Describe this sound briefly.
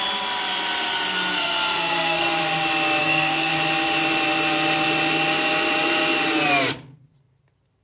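Parkside PBSA 12 D4 12 V cordless drill driving a long screw into a wooden beam.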